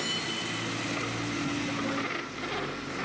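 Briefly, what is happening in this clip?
Street traffic on a steep city street: a steady wash of road noise with a car engine running as vehicles go by, plus a few faint high squeaks.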